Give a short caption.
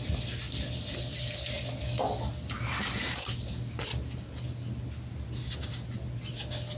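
Corrugated cardboard pieces being handled, slid and rubbed against each other.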